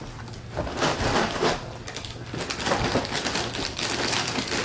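Cereal box's plastic inner bag and cardboard crinkling and rustling in irregular bursts as the box is folded shut, loudest about one and a half seconds in.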